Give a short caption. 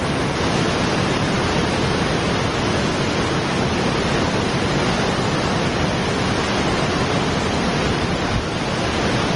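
Water cascading over concrete blocks in a river, a loud steady rush.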